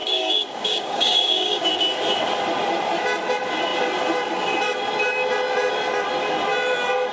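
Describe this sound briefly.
Many car horns honking at once in slow city traffic, sounded by drivers in a protest motorcade.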